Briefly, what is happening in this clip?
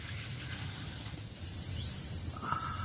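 Tropical forest ambience: insects keep up a steady high-pitched drone.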